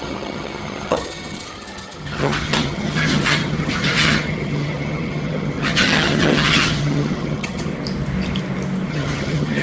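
Kitchen handling sounds: a metal slotted spoon carrying a poached egg is moved and touches a china plate as the egg is slid onto the toast, in several short bursts, over a steady low hum that stops suddenly near the end.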